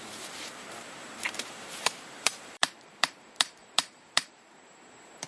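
Heavy knife blade hammering the top of a wooden stake, driving it into the ground: sharp knocks starting about two seconds in, seven in a steady rhythm of roughly two and a half a second, then a short pause and two more.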